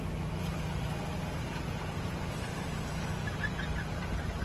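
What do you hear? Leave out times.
John Deere tractor's diesel engine running at a steady hum under load as it pulls a strip-till cultivator through the soil.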